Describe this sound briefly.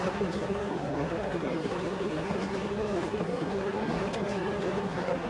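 Concrete mixer truck's diesel engine and drivetrain, a steady drone heard from inside the cab while driving.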